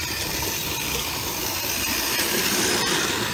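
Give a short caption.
Model freight train rolling past on the track.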